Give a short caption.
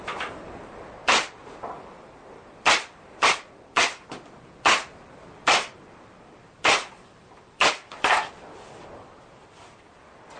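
Pneumatic brad nailer firing, about nine sharp shots at uneven intervals, as brads are driven into the joints of a wooden window frame, with a few lighter knocks of the wood between them.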